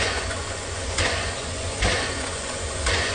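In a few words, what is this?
steam locomotive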